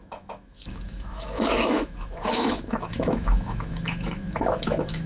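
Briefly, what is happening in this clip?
Close-miked eating of soy-sauce-marinated raw lobster.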